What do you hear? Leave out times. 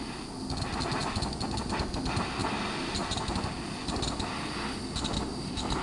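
Small handheld butane torch burning with a steady hiss of gas and flame while heating titanium to anodize it to colour.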